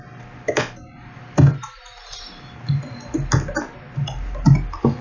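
Computer keyboard keystrokes: a few single presses, then a quicker run of typing after about three seconds.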